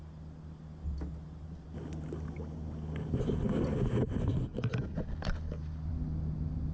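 Handling sounds from a canoe as a caught bass is leaned over the side and put back in the water: irregular rustling and knocks over a low steady hum, with one sharp knock about five seconds in.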